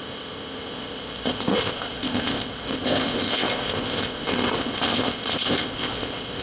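Pringles potato chips being eaten and handled close to the microphone: irregular crisp crunching and crackling, loudest about three and a half and five and a half seconds in.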